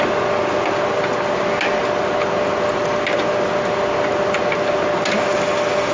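A handful of small, sharp clicks as the multi-pin antenna-control plug is fitted into the back of an Emotator 105TS rotator control box, the loudest just under two seconds in, over a faint steady hum.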